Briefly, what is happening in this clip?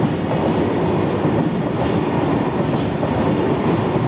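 Tank wagons of a goods train rolling past close by: steady noise of steel wheels running on the rails.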